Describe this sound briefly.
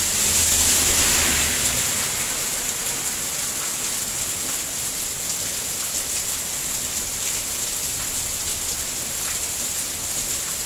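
Steady background hiss.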